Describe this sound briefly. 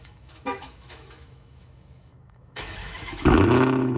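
Dodge Charger's V8 being remote cold-started: a few faint clicks.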